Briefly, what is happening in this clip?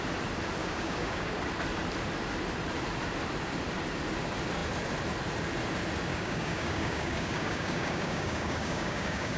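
Train of enclosed autorack cars rolling past close by: a steady noise of steel wheels on rail.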